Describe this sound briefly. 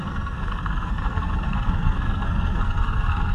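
Outboard drag boat engine running at a steady speed, heard from on board, slowly getting a little louder.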